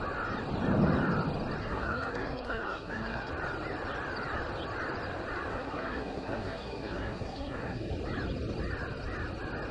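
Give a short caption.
Crows cawing in a quick, continuous run of calls over a steady high tone.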